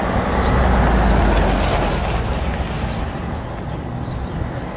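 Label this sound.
bird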